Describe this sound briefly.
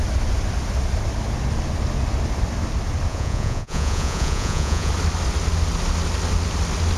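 Steady rushing of water falling from a small rock waterfall into a garden pond, mixed with a low rumble of wind on the microphone.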